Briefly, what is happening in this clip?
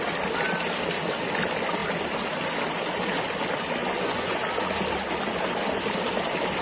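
Shallow river running fast over rocks close by: a steady, loud rush of water.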